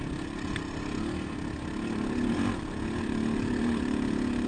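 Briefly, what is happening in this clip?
Sport quad (ATV) engine running while riding over sand, with a steady drone.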